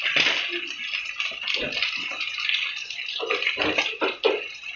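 Pieces of striploin steak frying in hot oil in a pan, sizzling steadily with many small crackles and pops of spattering fat.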